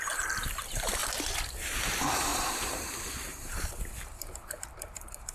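Wind buffeting the microphone, a steady low rumble, with a run of quick clicks in the last second and a half.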